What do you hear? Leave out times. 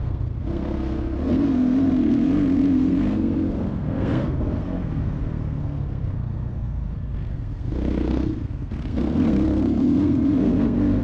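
Motocross dirt bike engine on board, revving hard and backing off over and over as the bike is ridden over the track's jumps and berms, its pitch climbing and falling, with wind rushing over the microphone.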